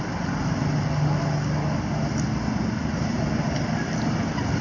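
A motor vehicle engine running, a low steady hum over background noise.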